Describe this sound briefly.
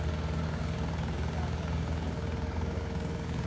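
Two diesel tractors, a Sonalika DI 60 and an Indo Farm, running flat out under full load, chained back to back in a tug-of-war, their engines labouring with a loud, steady, pulsing clatter.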